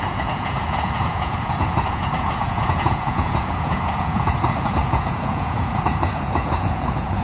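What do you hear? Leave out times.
A JR Suigun Line diesel railcar train (KiHa E130 series) running along the line at a distance, its engine and wheel noise growing steadily louder as it draws nearer.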